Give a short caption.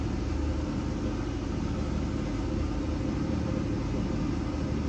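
Small fishing boat's engine running steadily under way through choppy water.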